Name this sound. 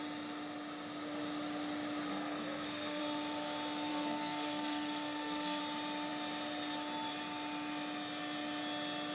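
CNC router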